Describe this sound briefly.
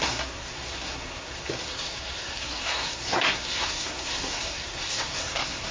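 Occasional knocks and clatters of kitchen utensils and containers being handled, a spatula against a tub and pot.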